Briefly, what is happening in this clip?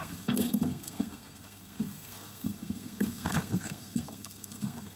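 Irregular knocks and footsteps on a wooden stage floor, with chairs and things on a table being moved as people sit down.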